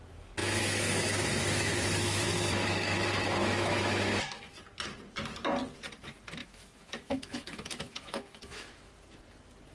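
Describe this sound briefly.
Wood lathe running with a low hum while a gouge cuts into a spinning blank of glued pencils, making a steady scraping hiss.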